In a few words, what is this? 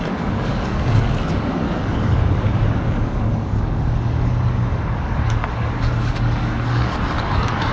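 car engine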